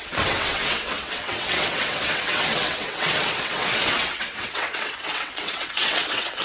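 Clear plastic packaging crinkling and rustling as it is handled and unwrapped, with a few sharper crackles.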